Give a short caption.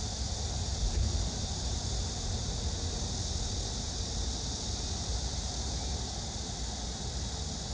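Outdoor summer ambience.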